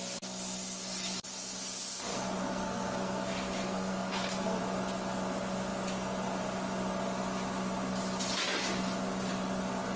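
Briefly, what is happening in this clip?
Hobart plasma cutter slicing through 1/8-inch steel plate: a loud hiss of the air-plasma arc over a steady hum.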